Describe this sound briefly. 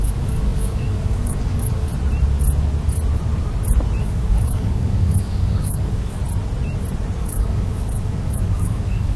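Cricket chirping.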